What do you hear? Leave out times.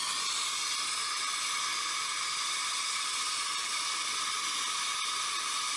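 Acetylene brazing torch flame hissing steadily while it heats the filter drier's copper joint for brazing.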